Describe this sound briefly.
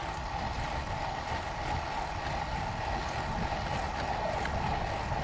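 Steady wind rush and rumble on the microphone of a bicycle rolling along a paved trail.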